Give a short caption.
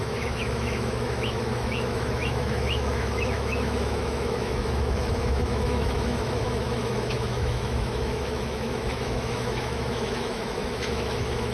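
Honeybee swarm buzzing in a steady hum as the mass of bees crawls up into a hive entrance.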